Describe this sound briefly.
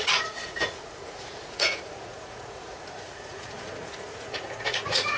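Steel pieces and the electrode holder clinking and knocking on a steel welding table.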